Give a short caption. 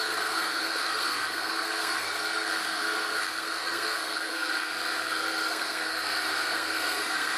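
Angle grinder cutting through old trolleybus brake rods: a steady high whine and grinding hiss under load.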